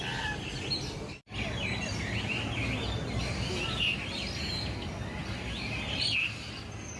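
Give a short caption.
Many birds chirping and calling over one another in an aviary, short high chirps all the way through over a steady low hum.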